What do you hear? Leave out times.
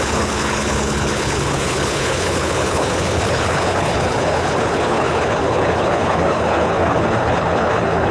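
Antonov An-12's four turboprop engines running loud and steady as the aircraft passes by on the runway, with a high whine over the propeller noise.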